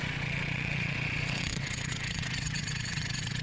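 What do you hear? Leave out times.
Toolman LT5105 electric jackhammer (14 amp, 2200 watt demolition hammer) chiselling into old rebar-reinforced concrete, hammering continuously without a break.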